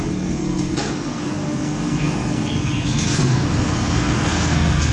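Steady low mechanical rumble and hum, the low rumble swelling a little near the end, with one sharp click about a second in.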